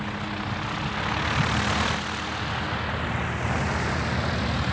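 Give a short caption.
Single-engine propeller light aircraft rolling along the runway, its engine and propeller running with a steady drone that grows louder as it comes closer.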